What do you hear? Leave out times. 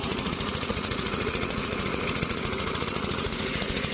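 Diesel engine running steadily with a fast, even knocking beat.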